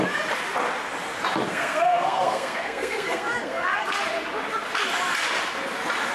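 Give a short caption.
Ice hockey game sounds in an indoor rink.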